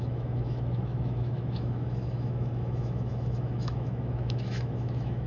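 Steady low hum and faint room noise, with a few light ticks scattered through.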